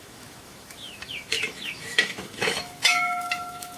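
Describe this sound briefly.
Metal pots, bowls and utensils clinking and knocking at irregular intervals as food is handled.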